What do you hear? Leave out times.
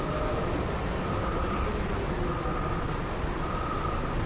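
Steady loud background noise, heaviest in the bass.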